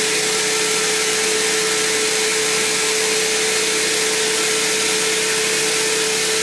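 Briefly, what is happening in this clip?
Sawmill band saw cutting lengthwise through a large mahogany log: a steady, unbroken hum from the running saw over the noise of the blade in the wood.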